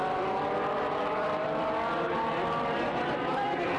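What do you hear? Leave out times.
A motor running without a break, its pitch rising slowly and steadily.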